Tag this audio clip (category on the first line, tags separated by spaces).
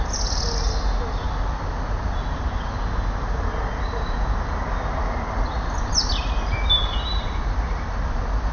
Soundscapes > Nature
alice-holt-forest meadow nature phenological-recording